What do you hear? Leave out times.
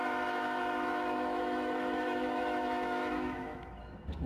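Hockey goal horn blowing three long, steady blasts.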